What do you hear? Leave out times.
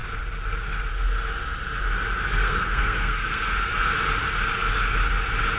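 Honda VTZ 250's V-twin engine running as the motorcycle rides along, with wind rushing over the microphone.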